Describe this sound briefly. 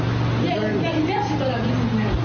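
Indistinct voices talking in the background over a steady low hum.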